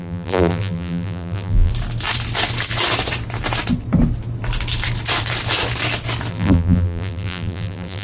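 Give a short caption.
Foil trading-card packs from a 2022 Panini Contenders Football box being torn open and their wrappers crinkled, in many short irregular rips. A low steady hum sits underneath.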